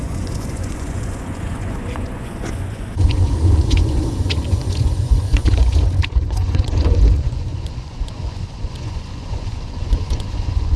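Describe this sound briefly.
Wind rumbling on a bike-mounted camera's microphone while a bicycle rides over grass, with scattered clicks and rattles from the bike.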